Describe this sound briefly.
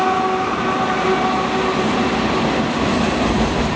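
Union Pacific diesel-hauled freight train approaching and passing.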